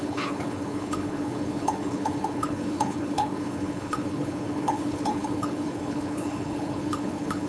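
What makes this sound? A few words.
collar bell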